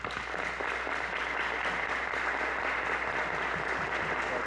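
Crowd applauding: many rapid overlapping claps that break out all at once and hold steady.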